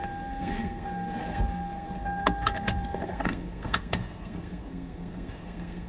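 Car seat belt being pulled across and buckled: a few sharp clicks, with the loudest latch click about three and a half seconds in. Under the clicks runs a steady high tone that stops shortly before that click, and a low hum.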